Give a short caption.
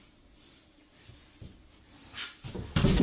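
Large sheet of cement backer board being handled and set down over a mortar bed on a plywood subfloor: scattered knocks and thumps with scuffing.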